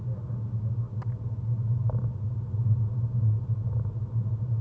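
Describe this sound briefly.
Steady low road and tyre rumble heard inside the cabin of a BMW i3 electric car driving along a highway.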